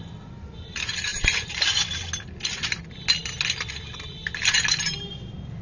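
Handling of small plastic toy kitchen pieces: crisp rustling and clinking of plastic in four bursts, starting about half a second in and stopping about a second before the end.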